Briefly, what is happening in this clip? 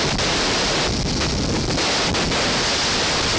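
Heavy wind noise buffeting the microphone of a 2005 BMW F650CS motorcycle at highway speed, with the bike's engine and road noise running underneath.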